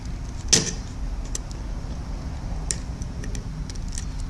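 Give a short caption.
Metal tweezers picking and scraping at glue on a headset's circuit board: a scatter of small sharp clicks and ticks.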